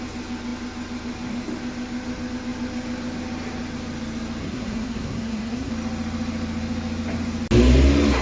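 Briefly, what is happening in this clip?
Volkswagen Vento car engine idling steadily.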